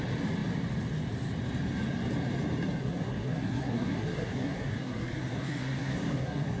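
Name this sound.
freight train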